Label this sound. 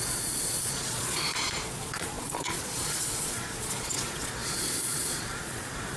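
breathing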